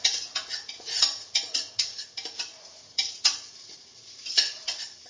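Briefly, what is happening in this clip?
A spatula scrapes and clacks against a stainless steel pan as sliced shallots, ginger and garlic are stirred and sautéed in oil, with a light sizzle underneath.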